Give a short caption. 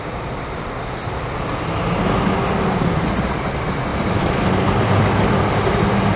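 Passenger train of old coaches rolling slowly past.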